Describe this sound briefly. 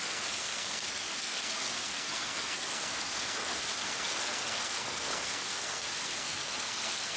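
Heavy rain pouring down in strong wind: a dense, steady hiss of rain.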